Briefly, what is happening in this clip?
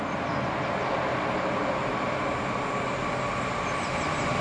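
DB Cargo Class 66 diesel locomotive, its two-stroke V12 working as it approaches hauling a freight train, growing steadily louder.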